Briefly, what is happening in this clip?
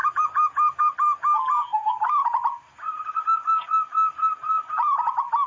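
Zebra dove (local perkutut) singing: phrases of short cooing notes around one pitch, broken by fast rattling runs of notes and long held coos.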